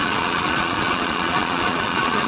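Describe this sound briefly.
Tool and cutter grinder running steadily, its motor and spinning grinding wheel giving an even hum with several steady high whining tones.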